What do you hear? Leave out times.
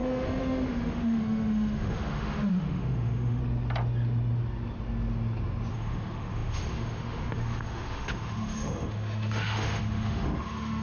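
A McNeilus rear-loader garbage truck's diesel engine heard from the rear riding step.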